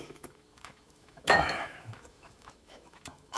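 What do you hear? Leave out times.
A person chewing a mouthful of rice and braised pork close to the microphone: wet smacking and irregular sharp clicks.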